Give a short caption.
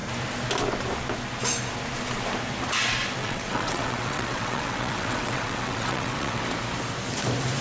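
Metal kitchen utensils clinking and clanking against pans and bowls at irregular intervals, over a steady low hum.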